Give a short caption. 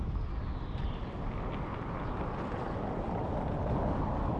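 Wind buffeting a small action camera's microphone: a steady, fluttering low rumble with no distinct events.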